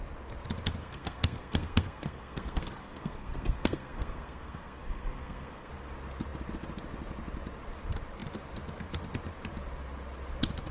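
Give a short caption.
Typing on a computer keyboard: irregular key clicks in short quick runs with pauses between them.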